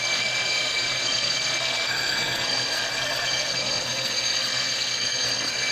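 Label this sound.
band saw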